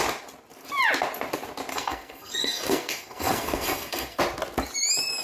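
A cardboard toy box being handled and opened, with rustling and knocks, and three short high squeaks that rise and fall, the longest near the end.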